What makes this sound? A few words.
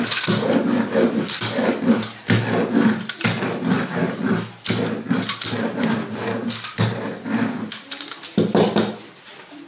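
brayer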